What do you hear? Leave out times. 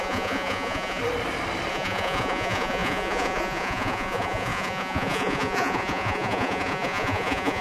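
Freight train wagons rolling past close by: a steady, loud rumble and rattle of steel wheels on the rails, with a few sharp clicks.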